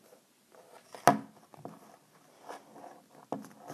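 Handling noise from a tablet in a rubber case on a tabletop: a sharp knock about a second in, then several softer knocks and rubs as it is moved and lifted.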